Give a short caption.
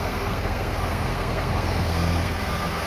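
A Fiat 640 tractor's diesel engine running steadily under load, driving a wheat thresher through its PTO shaft as wheat is fed in, a constant mechanical drone and whir with two slight swells.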